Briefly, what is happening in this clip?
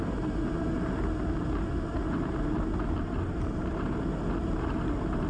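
Steady wind and road noise of travel at speed on a moving camera, with a droning hum that holds throughout.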